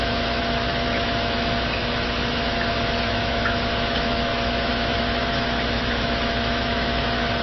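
Steady electrical hum with an even hiss, as of a small motor running, with a few faint ticks.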